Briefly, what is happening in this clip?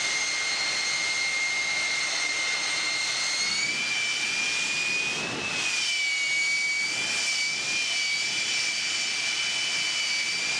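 Kenworth jet truck's jet engine running while the truck stands still.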